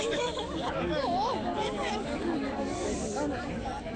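A crowd chattering, many voices talking over one another at once.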